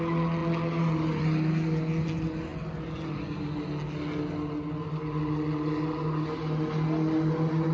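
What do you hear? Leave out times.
Several race cars' engines running on track at speed, their pitches rising and falling as the cars come around.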